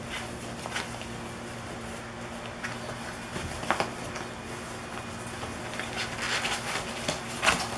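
A ferret scrabbling over and into a fabric 'mouse hunt' cat toy: the nylon cover rustles and crinkles, with scattered scratches and taps of claws. The rustling is busiest about five and a half to seven and a half seconds in.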